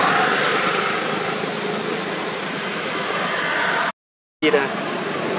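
Steady outdoor hiss of wind and water with no clear call standing out, cut by a half-second dropout to silence a little after three and a half seconds in.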